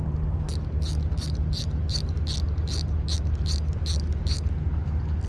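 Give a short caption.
Wind buffeting the microphone.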